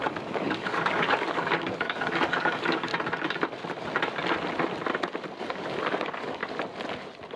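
Kingsford charcoal briquettes poured from a bag into the Char-Griller Gravity 980's charcoal hopper: a dense, continuous clatter of lumps tumbling in, thinning out near the end as the pour stops.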